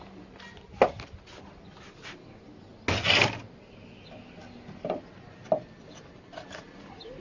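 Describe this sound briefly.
Plastic clothespins clicking and clattering as they are picked up off a tiled floor and dropped into a plastic basket: irregular sharp clicks, with a few longer rattles of a handful of pins.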